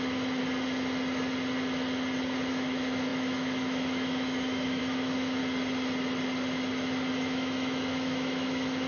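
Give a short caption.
An old vacuum cleaner running steadily as an air blower, pushing air out through its outlet hose into a large inflatable pool: a continuous motor hum with one strong low tone and an even rush of air.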